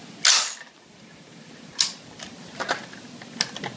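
AR-15 rifle being handled ready to fire, with sharp metallic clacks of its action. The loudest comes about half a second in and another at about two seconds, followed by a few lighter clicks.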